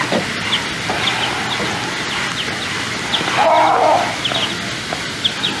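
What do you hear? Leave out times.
Small waves lapping and clucking against a plastic fishing kayak's hull: a stream of soft, irregular ticks and slaps.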